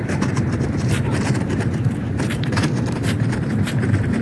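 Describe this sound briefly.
Fine nib of a brass Kaweco Sport fountain pen scratching across paper as words are written: a run of faint, quick, irregular pen strokes.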